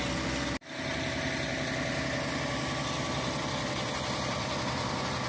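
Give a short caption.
Diesel engine of a Mercedes-Benz Actros truck-mounted concrete pump idling steadily.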